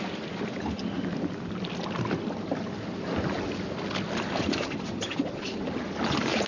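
Wind buffeting the microphone and water slapping against a fishing boat's hull, with a hooked fish splashing at the surface alongside near the end.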